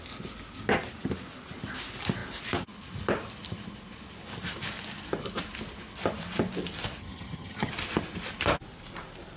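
A knife cutting through a baked quiche's crisp shortcrust in a metal tart tin: a run of sharp crunches and clicks, with two loud knocks about half a second in and again near eight seconds in.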